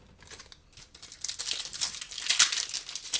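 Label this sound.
foil wrapper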